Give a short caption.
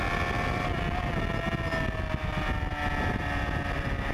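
Honda CBR954RR Fireblade's inline-four engine at track speed, its pitch climbing as it accelerates out of corners and dropping off as it slows for the next ones, several times over. Wind rushes steadily over the microphone underneath.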